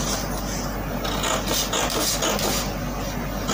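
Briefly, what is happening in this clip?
Pattern paper being cut with scissors and handled: irregular snips, scrapes and rustling as the drafted sleeve is slashed along a line and a piece taken out.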